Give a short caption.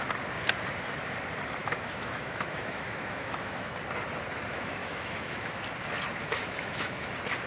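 River water running steadily, with scattered small splashes and clicks as wooden gold pans are swirled by hand in the shallows.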